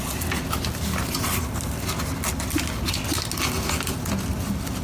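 Light rustling of transfer paper and soft taps and clicks as fingers smooth it flat and press tape down over a neoprene seat belt cover, over a faint steady low hum.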